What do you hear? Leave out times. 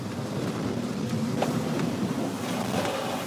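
Mazda Miata's four-cylinder engine driving hard through an autocross course in heavy rain, heard from inside the cabin, under a constant wash of tyre spray off the flooded surface and rain on the car, with short sharp splashes now and then.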